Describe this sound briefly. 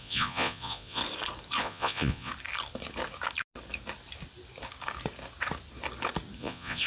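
Close-up eating sounds.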